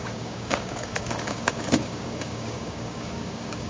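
Wooden spoon stirring a thick, sticky cornstarch-and-corn pudding mixture in a pot, knocking against the pot in irregular light clicks during the first two and a half seconds, then quieter. A steady low hum runs underneath.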